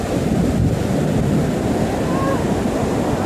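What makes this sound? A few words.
surf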